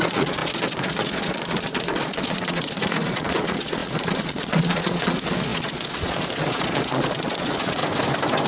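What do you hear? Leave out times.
Hail and heavy rain drumming on a car's roof and windshield, heard from inside the car: a dense, steady clatter of countless small impacts.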